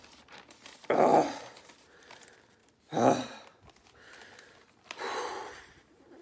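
A man crying: three bouts of heavy sobbing breaths, a couple of seconds apart, with quieter breathing in between.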